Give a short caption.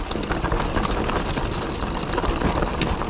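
Mountain bike riding down a rocky singletrail: tyres crunching over loose stones and the bike rattling and clattering with many small knocks, with a low rumble of wind on the camera microphone.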